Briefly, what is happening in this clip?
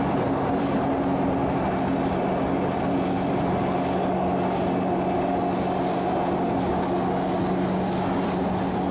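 Inside the cabin of a Kawasaki C151 MRT train running between stations: the steady rumble of wheels on rail, with a constant hum from its Toshiba permanent-magnet traction motors and inverters.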